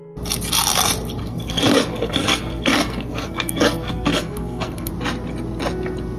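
Crisp deep-fried batter crust on a fish fillet crackling and crunching as the fillet is torn apart by hand, with a run of sharp crunches that are loudest about one and a half and two and a half seconds in.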